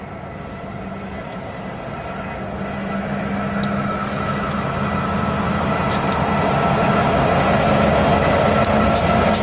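Norfolk Southern EMD SD80MAC diesel-electric locomotive with its 20-cylinder two-stroke EMD 710 engine, approaching and passing at the head of a freight train. Its steady engine drone grows louder throughout, with sharp, irregular ticks from about three and a half seconds in.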